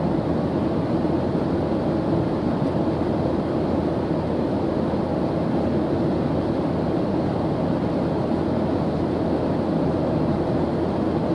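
Steady jet airliner cabin noise at cruise altitude: an even, deep rushing hum that does not change.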